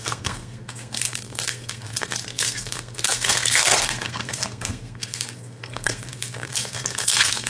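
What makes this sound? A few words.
card pack wrapper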